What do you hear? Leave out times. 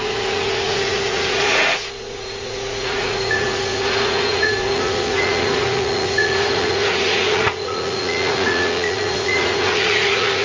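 Numatic Henry canister vacuum cleaner running: a steady motor hum under rushing airflow that changes in strength as the floor tool is pushed and lifted on carpet.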